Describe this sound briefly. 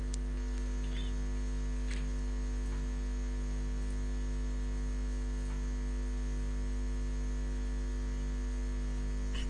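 Steady low electrical mains hum on the recording.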